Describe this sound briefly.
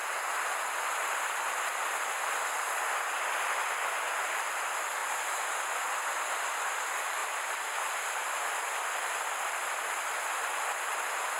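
Steady rush of stream water spilling over a low concrete weir and running through white water below.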